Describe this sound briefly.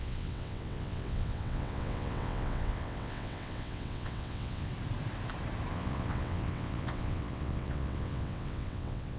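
Outdoor traffic noise: a steady hum of road traffic.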